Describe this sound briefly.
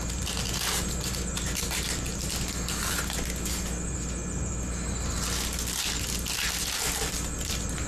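Plastic wrappers of trading-card packs being torn open and crinkled, in irregular short bursts, over a steady low hum.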